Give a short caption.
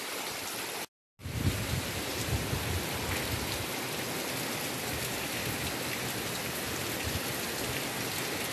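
Steady rain falling and splashing, in separate recordings joined by abrupt cuts.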